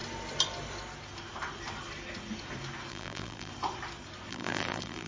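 Electric countertop oven being opened: a couple of sharp light clicks and a soft rustling swell over a low steady hum.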